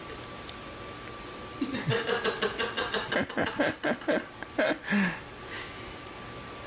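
A person laughing: a run of short, rapid bursts starting about one and a half seconds in and lasting about three seconds, ending on a falling note.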